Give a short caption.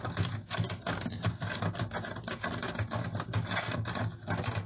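Plastic and metal parts of an amplifier's front panel clicking and rattling as they are worked loose by hand. A few single clicks come first.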